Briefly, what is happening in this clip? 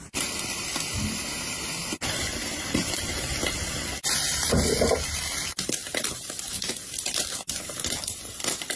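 A steady watery hiss, broken by scattered clicks and knocks, for most of the time.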